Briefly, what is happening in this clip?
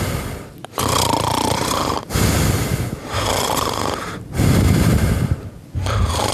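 A man snoring, one rasping breath after another, about eight in all.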